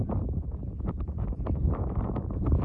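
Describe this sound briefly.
Wind buffeting the microphone.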